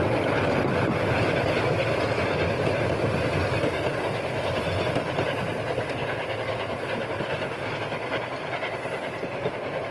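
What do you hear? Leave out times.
Narrow-gauge steam train of Saxon IV K locomotive 99 1542-2 and its wooden-bodied coaches rolling away.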